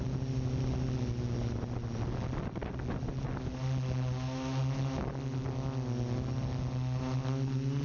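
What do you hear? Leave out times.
Quadcopter's electric motors and propellers buzzing in flight, heard from a camera mounted on the craft.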